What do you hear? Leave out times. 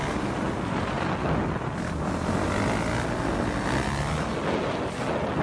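Heavy wind rushing over the microphone of a moving vehicle, with a dirt bike's engine running underneath as it is held in a long wheelie. The engine note rises briefly a few times.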